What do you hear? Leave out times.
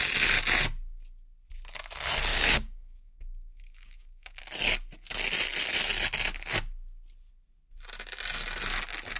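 Velcro (hook-and-loop) strips being peeled off a board one after another.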